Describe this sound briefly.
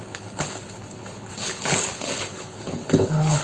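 Bubble wrap and packing foam crinkling and rustling as a parcel is cut and pulled open by hand.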